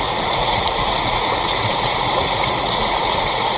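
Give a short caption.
Underwater sound recorded by a GoPro in its waterproof housing on the bottom: a steady muffled rushing hiss.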